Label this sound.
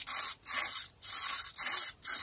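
servo motor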